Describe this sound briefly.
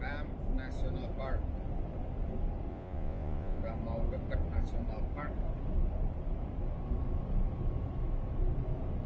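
Steady road and engine rumble heard from inside a semi-truck cab cruising at highway speed, with a few brief voice-like sounds mixed in.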